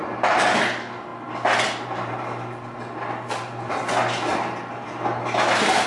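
Ice being fetched from a freezer: a door or drawer opening and closing and ice rattling, in several separate bursts, over a steady low hum that stops near the end.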